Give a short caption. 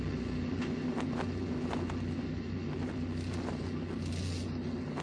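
Steady low mechanical rumble with a constant hum and scattered short clicks.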